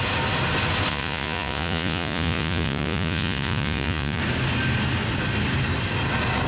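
Double-stack intermodal freight train's well cars rolling past on the near track: a loud, steady rumble of steel wheels on the rails.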